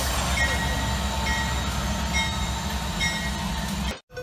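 Ferromex diesel freight locomotive passing at close range: a loud, steady rumble with a short high note recurring about once a second. The sound cuts off abruptly about four seconds in.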